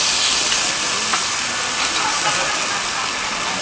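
Vegetable jeon batter sizzling on a hot oiled griddle as ladlefuls are poured on, a steady bright hiss that eases slightly near the end.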